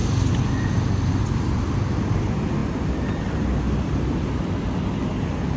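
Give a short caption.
Road traffic at a city junction.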